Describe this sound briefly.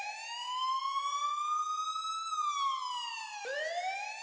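Siren wailing in a steady cycle.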